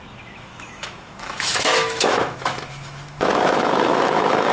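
Ratchet tie-down strap being worked and tightened: a few sharp clicks and rattles about two seconds in, then a steady, fast rasping run of clicks for the last second and a half.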